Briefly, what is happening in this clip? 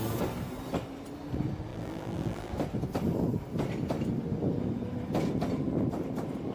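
London Underground train pulling out and accelerating away, its traction motors whining upward in pitch as it gets going.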